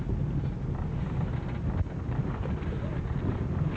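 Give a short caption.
Car driving slowly on a snow-covered road, heard from inside the cabin: a steady low rumble of engine and tyres.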